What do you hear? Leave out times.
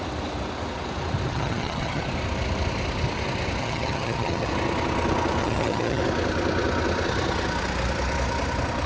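Cummins 10.8-litre diesel engine of a Peterbilt 320 roll-off truck idling steadily.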